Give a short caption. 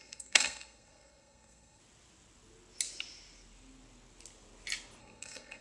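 Scattered small clicks and taps of long acrylic nails and fingers handling a curling wand.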